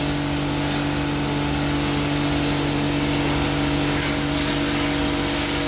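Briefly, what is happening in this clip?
Belt-driven double-chamber hammer mill pulverizer running steadily while dried turmeric is fed into its hopper and ground: a constant low machine hum with a dense grinding noise over it.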